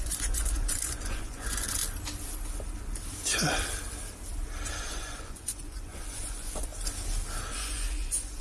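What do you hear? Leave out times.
Light scraping and small clicks of a fingernail working along the seam of a Xiaomi Mi 8 Youth Edition's glass back cover, loosening it from its adhesive.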